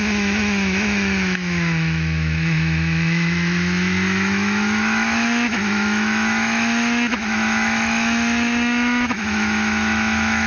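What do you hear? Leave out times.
Formula 3 race car engine heard from its own onboard camera, with wind noise over the open cockpit.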